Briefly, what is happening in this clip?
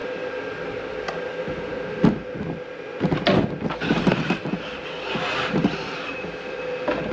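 Boston Dynamics Spot robot dog working: a steady motor and fan whine, knocks as its arm works the door open.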